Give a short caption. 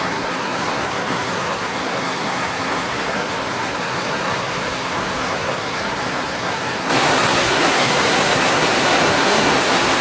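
Rushing mountain stream and a small waterfall.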